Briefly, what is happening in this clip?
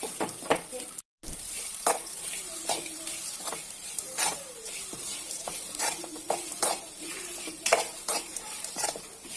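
A spatula scraping and knocking against a kadai as grated coconut with onion and curry leaves is stirred and roasted, in quick irregular clicks over a steady sizzle.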